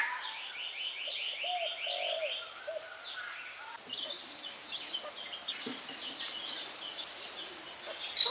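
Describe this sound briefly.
Forest birdsong: repeated short, high chirps and calls.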